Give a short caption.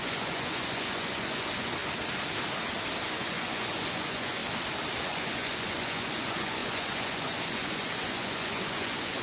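Waterfall pouring over rocks into a pool below: a loud, steady rushing roar of falling water.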